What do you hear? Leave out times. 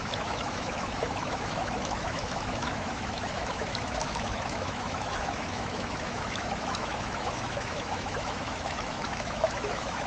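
Steady rush of running water, like a small stream flowing, with a few faint ticks.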